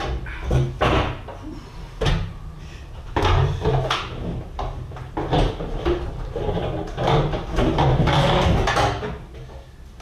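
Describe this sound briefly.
A new window unit knocking, bumping and scraping against the opening's wood framing and metal flashing as it is worked into the rough opening.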